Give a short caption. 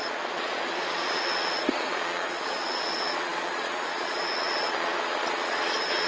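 Steady, distant vehicle rumble and hiss with no rise or fall.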